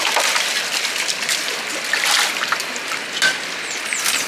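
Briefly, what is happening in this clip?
Creek water splashing and sloshing in two surges as someone wades and works in the shallows.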